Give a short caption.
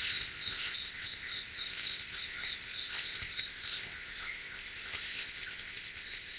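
Insects chirping in a steady, high-pitched chorus, with a few faint clicks.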